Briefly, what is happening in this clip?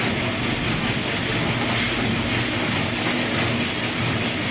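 Chikki and cake packaging machine running: a steady mechanical noise over a low hum.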